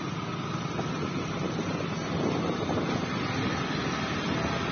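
Motorcycle riding along steadily, its engine running under wind rushing over the microphone.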